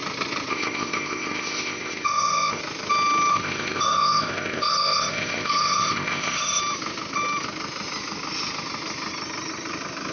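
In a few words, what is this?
dump truck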